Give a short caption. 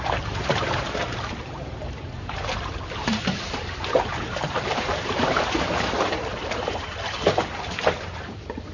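Shallow pool water sloshing and splashing as two Rottweiler puppies wade and paddle about, with a bird calling in the background.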